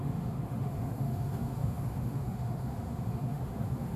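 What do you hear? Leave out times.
Pellet grill's fan running: a steady low hum with a constant faint whine over it.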